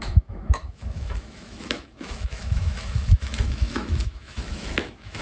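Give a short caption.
Bubble-wrap plastic crinkling and crackling as it is cut open with scissors and pulled by hand, with irregular sharp snips and clicks.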